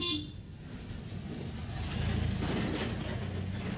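Car engine and road noise heard inside the cabin as the car drives slowly along a rough village lane, the rumble growing louder about halfway through. A short beep sounds just after the start.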